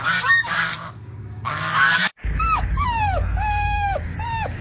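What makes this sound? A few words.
animals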